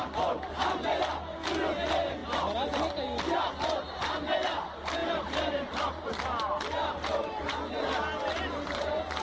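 Football crowd in a stadium stand shouting, with many voices over one another, mixed with scattered handclaps.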